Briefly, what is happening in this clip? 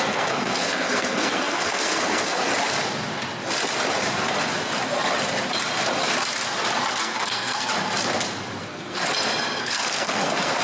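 Multi-shaft crusher shredding a washing machine: continuous grinding and crunching of sheet metal with repeated clanks and bangs as the rotating shafts tear the cabinet apart.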